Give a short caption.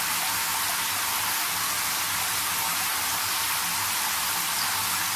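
Shower head spraying a steady stream of water into a partly filled bathtub: a continuous, even hiss of falling water that does not change.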